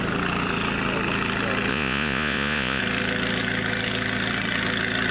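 A McLaren's twin-turbo V8 running steadily at a low idle as the car creeps away at walking pace.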